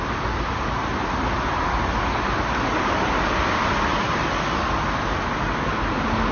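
Steady noise of road traffic passing continuously, engines and tyres blending into an even hum with no single vehicle standing out.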